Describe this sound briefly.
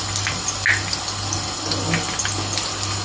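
Pişi dough deep-frying in hot oil in a pan: the oil sizzles with scattered crackles and sharp pops.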